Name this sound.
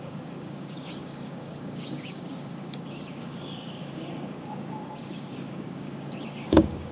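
birds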